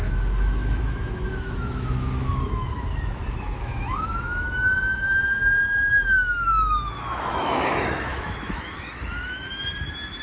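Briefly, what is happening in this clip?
Emergency vehicle siren in wail mode.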